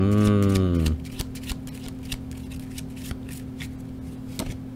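A deck of tarot cards being shuffled by hand: a run of faint, quick card clicks. A drawn-out spoken word fills the first second.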